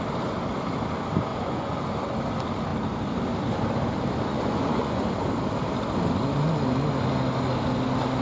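Engines of wooden outrigger fishing boats running as they motor in, over a steady wash of surf and wind. A boat's engine hum comes through more clearly about two-thirds of the way in for a couple of seconds.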